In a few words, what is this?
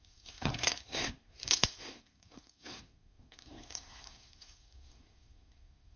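slime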